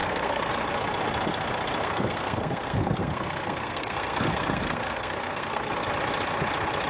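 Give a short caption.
Detroit Diesel Series 60 11.1-litre inline-six diesel engine idling steadily, with a few brief knocks late on.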